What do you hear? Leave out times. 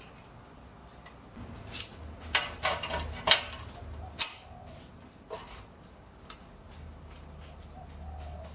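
Metal parts and screw clamps being handled on a steel welding table, with scattered knocks and clanks.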